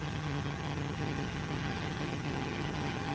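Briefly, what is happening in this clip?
Farm tractor engine running steadily under load while a rotary puddling harrow churns a flooded rice paddy.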